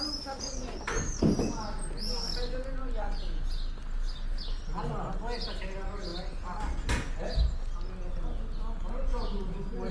Ambience of a quite active street where people are doing small work and some passing and chatting, birds.
(Binaural: Dpa4060 into Shure FP24 into Sony PCM-D100)